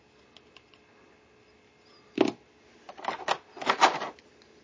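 Handling noise from a plastic microphone mount and a vacuum-formed plastic packaging tray on a desk: a few light clicks, a sharp knock about two and a half seconds in, then a short run of rattling knocks and scrapes.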